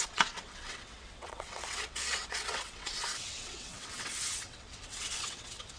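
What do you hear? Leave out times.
Paper template and hand tools being handled on a wooden workbench: paper rustling and scraping.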